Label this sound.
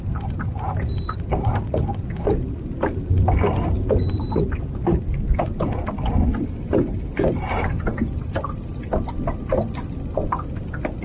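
water lapping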